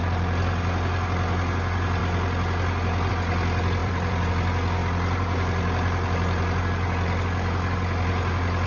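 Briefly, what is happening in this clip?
Sonalika DI 750 Sikander tractor's diesel engine running at a steady speed with a deep, even note.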